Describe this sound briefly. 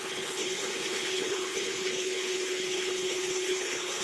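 A 20-volt cordless drill running a hole saw through a wooden hive-top board.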